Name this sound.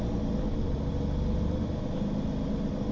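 bus engine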